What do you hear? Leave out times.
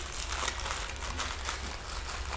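Foil sachet crinkling and crackling as a hand squeezes and shakes it to tip powder out.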